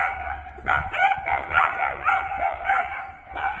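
A pack of dogs, one adult and three young ones, barking and yapping over each other in quick, irregular bursts: they are quarrelling with a strange laika that has come onto their ground and won't leave.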